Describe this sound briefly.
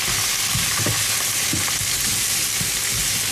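Cabbage and snow peas sizzling as they stir-fry in a nonstick pan, a steady hiss broken by scattered clicks and scrapes of metal tongs tossing the vegetables against the pan.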